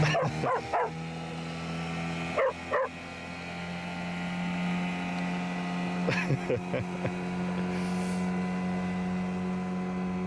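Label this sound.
vehicle engine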